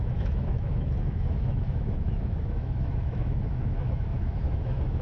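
Steady wind rush buffeting the microphone of a handlebar-mounted action camera on a road bike travelling at about 44 km/h, a deep, even rumble with no break.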